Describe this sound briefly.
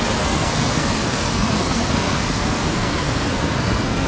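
Triberg Falls, a tall cascading waterfall, rushing in a steady, even roar.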